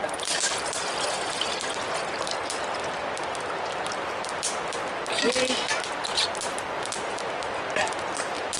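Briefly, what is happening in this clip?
Wood campfire crackling, with sharp, irregular pops and snaps. A few clinks come from a metal water bottle and a pot being handled beside it.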